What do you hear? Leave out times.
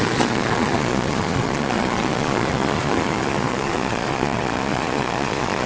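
Fast river current rushing steadily over rocks.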